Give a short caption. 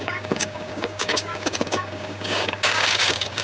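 Scattered light knocks and clicks of plywood pieces and clamps being handled on a work table.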